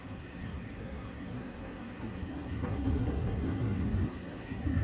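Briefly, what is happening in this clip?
Double-stack intermodal railcars rolling past close by.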